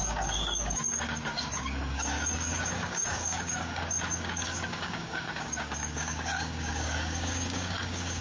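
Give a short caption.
Caterpillar D6R bulldozer's diesel engine running under load, its pitch rising and falling.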